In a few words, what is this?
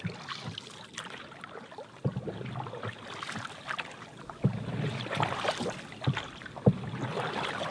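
canoe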